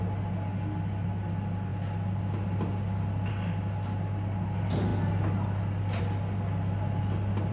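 Assembly shop atmosphere: machinery running with a strong, steady low hum and a thin steady tone above it, with a few short knocks and clicks scattered through.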